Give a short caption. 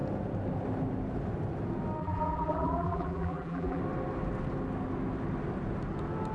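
Steady low engine and road rumble inside a moving car.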